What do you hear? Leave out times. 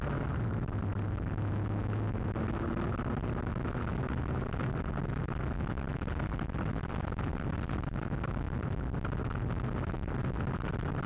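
Motorcycle engine running at road speed under heavy, steady wind rush on the microphone.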